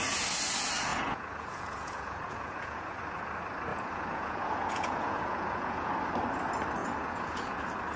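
Road traffic: a steady rumble of motor vehicles. A loud hiss fills the first second or so, then cuts off abruptly.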